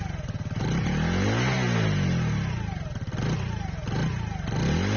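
Exhaust note of the Keeway SR125's 125cc air-cooled single-cylinder four-stroke engine, running and blipped repeatedly: the pitch rises and falls about two seconds in, gives two short blips around three and a half to four seconds, and climbs again near the end.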